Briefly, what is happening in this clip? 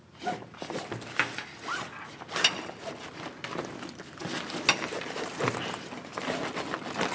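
Stiff nylon soft bag rustling and crinkling as a folded chrome microphone stand is worked into it. The stand's metal legs and fittings click and knock against each other throughout.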